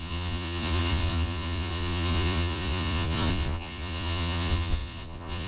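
Spirit box sweeping through radio stations: a steady hiss of static, broken by brief dropouts about three and a half and five seconds in, over the low drone of the car driving.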